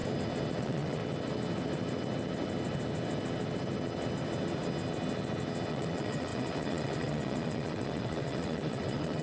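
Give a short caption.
Helicopter engine and rotor noise heard from on board in steady forward flight: a constant loud drone with several steady high-pitched whines over it.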